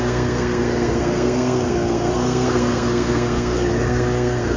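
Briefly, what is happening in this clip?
Homemade push mower's 8.5 hp Briggs & Stratton engine, taken from a pressure washer, running steadily at working speed while cutting grass. Its pitch wavers slightly under load.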